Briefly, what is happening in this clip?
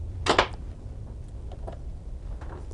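Socket ratchet wrench clicking in quick runs as a bolt is turned, fastening a ground wire at the starter solenoid mount of a small engine.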